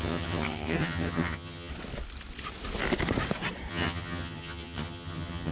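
Camera handling noise: fabric rustling against the microphone, with scattered irregular knocks and clicks over a low rumble.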